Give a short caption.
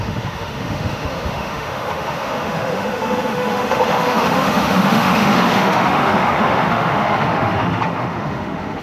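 A 7¼-inch gauge miniature train running past.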